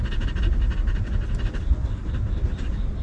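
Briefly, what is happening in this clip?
Mother dog panting steadily with her mouth open, quick even breaths.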